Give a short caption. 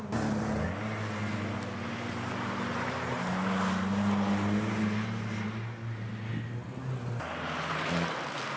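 Race-car engines revving hard: the pitch climbs under acceleration and drops back at each gear change or lift several times, with a steady engine drone in between.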